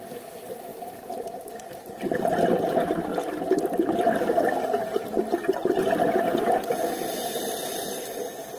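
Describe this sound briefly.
Scuba regulator breathing heard underwater.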